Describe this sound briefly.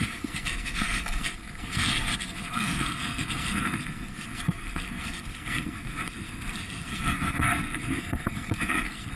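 Stand-up paddleboard paddle dipping and pulling through calm river water, with splashing and dripping in swells, and a few sharp knocks.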